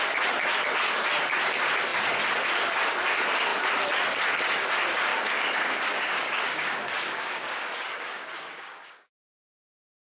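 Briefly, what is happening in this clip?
Audience applauding steadily.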